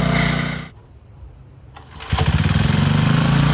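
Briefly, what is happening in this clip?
A 1979 Briggs & Stratton 5 hp horizontal-shaft single-cylinder engine on a garden tiller, running on its first run in over 30 years.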